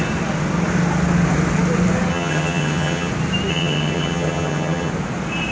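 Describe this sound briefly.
Street traffic noise with vehicle horns.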